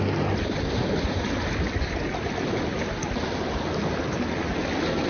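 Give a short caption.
Steady wind and lapping water.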